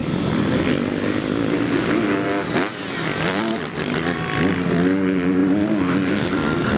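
Motocross bike engines revving on a dirt track, the pitch repeatedly rising and falling as the riders work the throttle.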